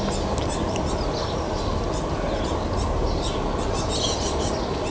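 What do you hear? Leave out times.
Outdoor ambience.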